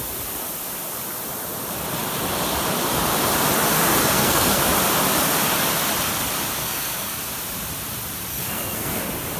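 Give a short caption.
Ocean surf breaking on the shore.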